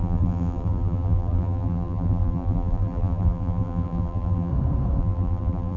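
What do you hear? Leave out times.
A fishing boat's engine running steadily.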